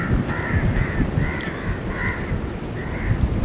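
Crows cawing, a string of short caws about two a second with a brief pause near two and a half seconds in, over a low wind rumble.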